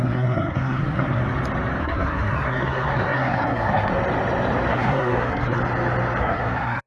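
Diesel semi tractor pulling a tanker trailer driving past close by: a steady engine drone with tyre and road noise that swells as it goes by. The sound drops out for an instant about six and a half seconds in, after which lighter passing traffic carries on.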